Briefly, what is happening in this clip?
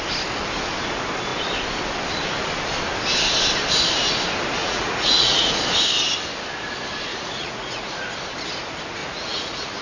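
Bushland ambience.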